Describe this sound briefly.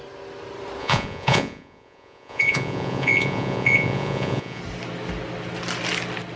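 Microwave oven being set going: a few knocks and clicks.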